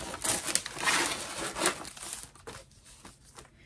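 Packaging sleeve of a cross stitch kit crinkling and rustling as it is handled and the printed canvas is pulled out. The rustling is busiest in the first two seconds and dies down to faint handling near the end.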